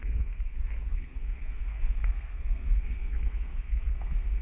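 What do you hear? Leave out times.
River water flowing and sloshing around a person wading, over a steady low rumble.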